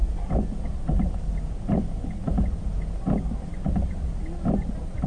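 Cabin sound of a car idling on a wet road in the rain: a steady low rumble with a short swish or knock every half second to a second, typical of windshield wiper strokes through water. The sound cuts off suddenly near the end.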